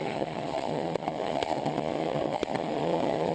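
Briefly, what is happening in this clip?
Skateboard wheels rolling over smooth concrete, a steady low rumble, with a few sharp clacks of the board now and then.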